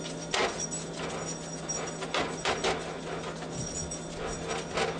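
Spatula knocking and scraping against a frying pan while ground venison is stirred and broken up. There is a sharp knock about half a second in, three quick knocks a little past two seconds, and another near the end.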